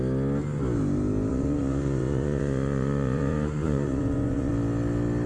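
Modified 2022 Honda Grom's single-cylinder engine (aftermarket cam, intake and ECU flash) accelerating hard through the gears. Its pitch climbs, drops at an upshift under a second in, climbs again, drops at a second upshift near four seconds, then rises once more.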